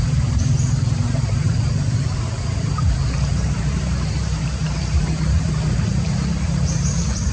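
Steady low rumble with a hiss over it, and a few faint, short high chirps from blue-throated bee-eaters about half a second in and again near the end.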